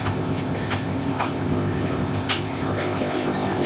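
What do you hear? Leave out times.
Motorbike engine idling steadily close by, with a few light clicks over it.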